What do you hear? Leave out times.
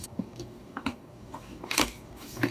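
Leather handbag being packed by hand: irregular soft clicks, light metallic clinks and rustling as wallets and small items are set inside, with a few sharper clicks.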